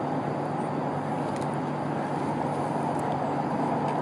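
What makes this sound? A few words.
background noise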